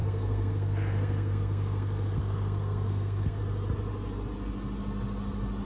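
Machinery running in a motor yacht's engine room: a steady low hum whose tone shifts a little about halfway through.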